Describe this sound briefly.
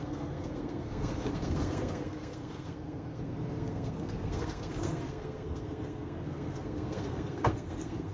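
Mercedes-Benz Citaro C2 Hybrid city bus running, a steady low diesel engine drone.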